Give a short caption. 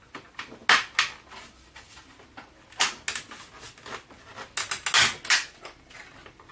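Sharp, irregular plastic clicks and knocks from working the casing of an Electrolux PA26G water purifier as its front grille is worked free of its side latches.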